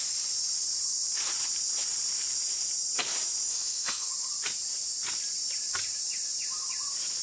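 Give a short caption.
Steady high-pitched drone of a chorus of insects, broken by many short, scattered knocks and rustles from machete chopping and steps in dry leaf litter.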